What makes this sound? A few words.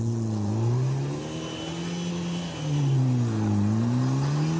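car engine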